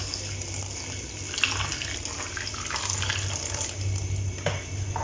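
Hot water poured from a kettle onto dried fumbwa leaves in a stainless steel bowl, a steady splashing stream, with a low steady hum underneath.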